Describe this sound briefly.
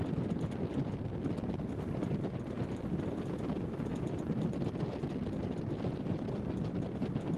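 Wind buffeting the microphone: a loud, steady rush that is strongest low down.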